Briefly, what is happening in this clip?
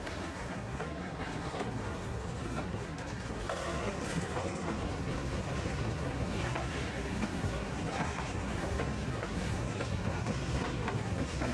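Norfolk Southern freight train's covered hoppers and tank cars rolling steadily past close by, steel wheels clicking over the rail joints.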